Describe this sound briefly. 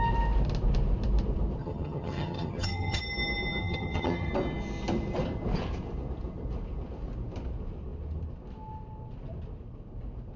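Historic streetcar running round a tight terminal loop, its steel wheels squealing on the curve in long steady tones over the rumble and clicking of the wheels on the rails.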